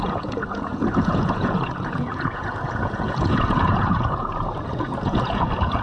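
Underwater noise heard through a diving camera's housing: a steady, muffled rush of water with some gurgling.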